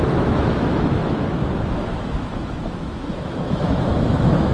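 Ocean surf washing onto the beach, a steady loud wash that eases off in the middle and swells again, with wind rumbling on the microphone.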